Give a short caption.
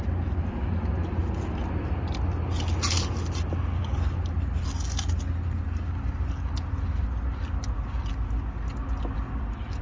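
People eating with their hands, chewing and biting into fried kerupuk crackers.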